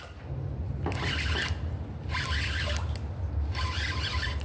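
A spinning fishing reel being cranked in three short raspy spells, over a low steady rumble.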